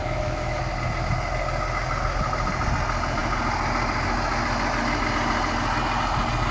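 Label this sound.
truck engine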